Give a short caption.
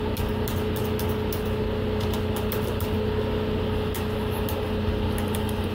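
Typing on a computer keyboard.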